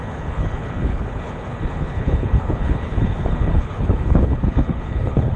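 Wind buffeting the microphone in uneven gusts, with a faint steady high tone underneath.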